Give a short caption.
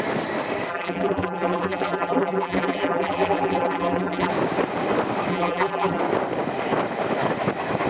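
A steam-hauled passenger train running, led by NSW C36-class steam locomotive 3642: a continuous clatter of carriage wheels on the rails.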